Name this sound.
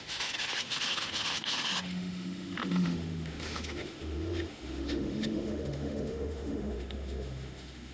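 sandpaper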